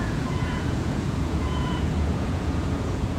Rue du Craetveld, Bruxelles, Belgique - Les oiseaux
Sur ma terrasse.